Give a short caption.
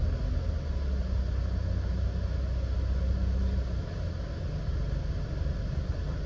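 Scania N94UD double-decker bus under way, heard from on board: a steady low engine and road rumble that swells and eases as it drives.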